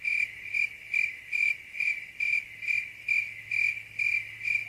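Crickets chirping: short, even chirps a little over two a second, over a faint steady low hum.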